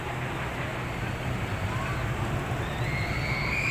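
Roller coaster train running along its steel track, a steady rumble, with a high drawn-out squeal coming in near the end as the train passes close.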